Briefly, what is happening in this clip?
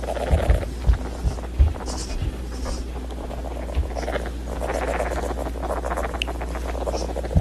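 Hairless pet rat making its happy noises: a soft, rapid clicking chatter close to the microphone.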